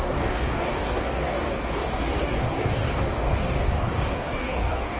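Berlin U-Bahn F74/F76-series train approaching slowly at a distance: a steady low rumble with a few faint clicks.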